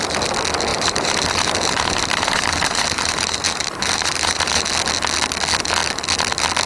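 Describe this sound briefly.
Wind rushing over the microphone of a camera riding on a road bike, mixed with road rumble and frequent small knocks and rattles from the bike on the asphalt. A steady high whine runs underneath.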